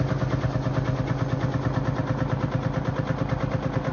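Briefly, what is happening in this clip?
1948 Field Marshall Series 2 tractor's single-cylinder two-stroke diesel engine, freshly rebuilt, running steadily with a rapid, even stream of exhaust pops.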